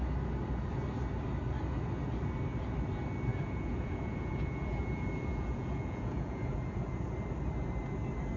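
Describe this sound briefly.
Cabin noise inside an Airbus A320 climbing after takeoff: a steady rush of air and engine rumble, with a thin high whine that slowly falls in pitch.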